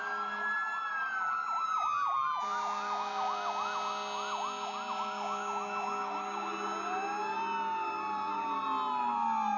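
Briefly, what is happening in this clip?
Sirens of several ambulances and fire trucks going by at once, overlapping: slow wail sweeps rising and falling over fast yelp warbles.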